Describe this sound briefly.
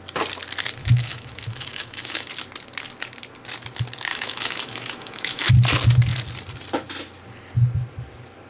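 A Panini Absolute Football trading-card pack being torn open and its wrapper crinkled, among scattered rustles and light knocks of cards and box being handled.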